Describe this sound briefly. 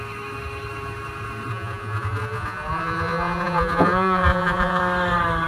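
Radio-controlled airboat's brushless electric motor and air propeller running with a steady high whine.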